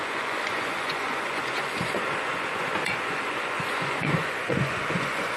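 Scattered light clicks and knocks as hands work at the plastic clip holding a brake light switch under a pickup's dashboard, with one sharp click about three seconds in, over a steady hiss.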